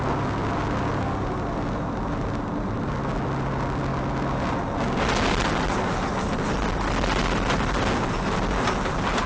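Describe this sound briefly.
Loud, steady engine and road noise from vehicles at highway speed, broken by horn blasts.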